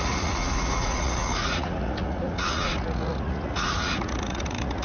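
Large conventional lever-drag saltwater reel being cranked hard, its gears and ratchet clicking, as line is wound in on a hooked fish.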